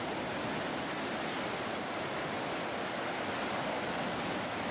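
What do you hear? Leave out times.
Ocean surf: waves breaking and washing in as a steady rushing noise.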